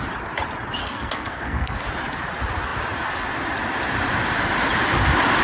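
A bicycle rolling along a concrete sidewalk: tyre noise and wind rushing over the microphone, with a few sharp clicks and knocks as the wheels cross the slab joints. The rush grows louder toward the end.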